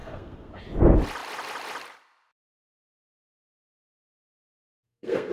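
Casual group talk, then a short, loud, breathy burst of noise about half a second in, after which the sound drops out to total silence for about three seconds before talking resumes near the end.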